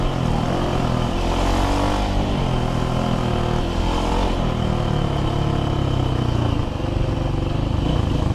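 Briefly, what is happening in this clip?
Motorcycle engine heard from onboard while riding at speed.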